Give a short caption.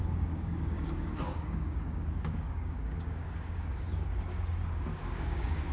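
Steady low outdoor rumble, with faint scattered clicks and rustles over it.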